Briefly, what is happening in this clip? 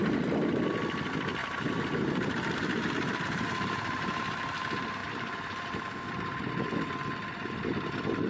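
Single-cylinder diesel engines of two-wheel walking tractors running and clattering as they pull loaded trailers.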